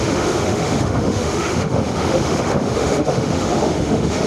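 Heavy wind buffeting the microphone at the open door of a moving Mumbai local train, over the steady rumble of the train running.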